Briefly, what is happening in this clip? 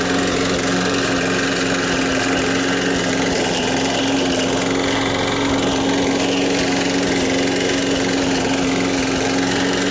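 Four-stroke walk-behind rotary lawn mower engine running steadily at a constant speed while mowing grass with its freshly sharpened blade.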